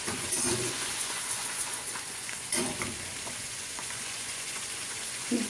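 Höşmerim mixture of curd cheese, sugar, semolina and butter sizzling and bubbling steadily in a frying pan, the bubbles showing it is nearly done. A couple of sharp knocks of the pan on the gas stove's grate, the loudest about half a second in and another near three seconds, with lighter ticks between.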